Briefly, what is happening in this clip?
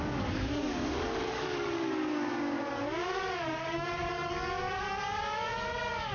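An FPV drone's electric motors and propellers whine under heavy load, the pitch wavering up and down with throttle.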